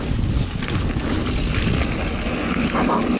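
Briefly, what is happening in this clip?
Mountain bike rolling fast down a dirt trail: steady tyre and wind noise on the on-bike camera, with a few clicks and rattles from the bike.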